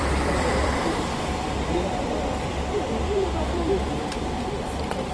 Chartres, France - Chartres station
Chartres station - Several trains make their take in and off on the adjacent platforms 2B and 6 (do not try to understand). I recorded 3 trains. First, a train incoming Chartres station, terminus. After, it's a diesel engine connecting Brou and Courtalain villages. The locomotive makes a terrible noise. Then a conventional TER train ensures the connection between Chartres and Paris-Montparnasse stations. Along the platform, lively conversations take place.
0:00 - 3:00 - The quiet waiting room of the station.
3:00 - 4:10 - The main hall of the station.
4:10 - 5:30 - Incoming train from Le Mans city.
5:28 - PAPA !!!!!
7:30 - 10:45 - Outgoing train to Courtalain village.
10:45 to the end - Outgoing train to Paris.
16:38 - AYOU !